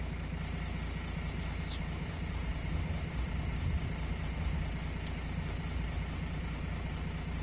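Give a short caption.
Truck engine idling steadily, a continuous low hum that does not change. The truck is a blue box-bodied garbage truck, and it gives off the strong smell remarked on just before.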